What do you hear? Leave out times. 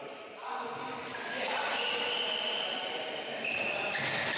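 Badminton doubles rally in an echoing hall: racket hits on the shuttlecock and shoes squeaking on the court, with players' voices.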